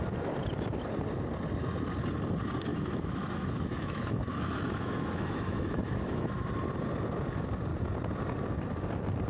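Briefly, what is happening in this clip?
Steady wind buffeting on the microphone mixed with the running noise of a Honda motorcycle being ridden along a road at speed.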